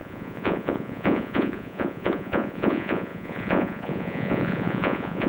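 Hammers knocking at an uneven pace, about three sharp blows a second, over a low steady hum.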